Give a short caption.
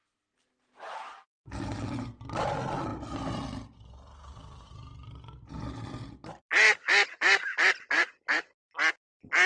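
A string of separate animal calls, one after another.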